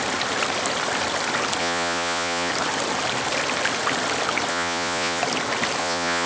Redwood park creek, Oakland Hills